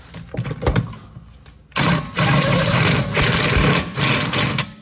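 A power wrench on a 17 mm socket spins the rear camber arm bolt out. It runs for about three seconds from about two seconds in, after a couple of light knocks as the tool is settled on the bolt.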